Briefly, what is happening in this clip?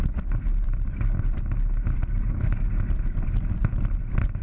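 Polaris 900 side-by-side's engine running steadily as it drives along a dirt trail, picked up by a camera mounted on its hood.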